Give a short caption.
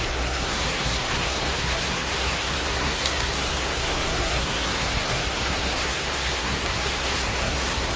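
Recorded rain falling steadily: an even, unbroken hiss.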